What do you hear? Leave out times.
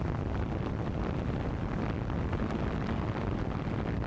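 An FPV drone's electric motors and propellers running steadily, heard through its onboard camera as a loud hum mixed with wind buffeting the microphone.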